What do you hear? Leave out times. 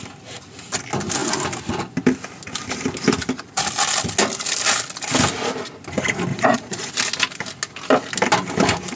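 Handling noise from the unboxing: plastic packaging crinkling, with clicks and knocks as small LED light panels on mini tripod stands and their cardboard box are moved about.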